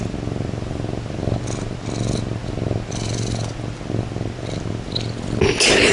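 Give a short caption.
Lynx point Siamese cat purring steadily at close range.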